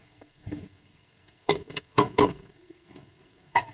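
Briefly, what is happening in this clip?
Irregular knocks and clinks on a stainless-steel pressure cooker as raw meat pieces and spices are tipped into it and utensils touch the rim, some strikes leaving a brief metallic ring.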